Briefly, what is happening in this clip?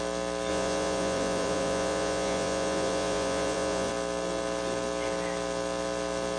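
Steady electrical mains hum with several tones held at once, unchanging throughout, and no other sound above it.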